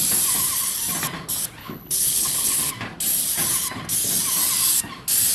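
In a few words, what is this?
paint sprayer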